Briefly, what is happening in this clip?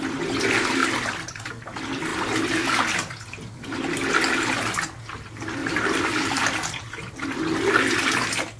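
LG Twin Wash Mini pedestal washer agitating a load of clothes in water.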